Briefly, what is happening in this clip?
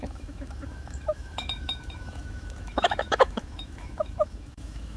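Raw beef and sliced onion being pressed by hand into glass jars on a metal tray.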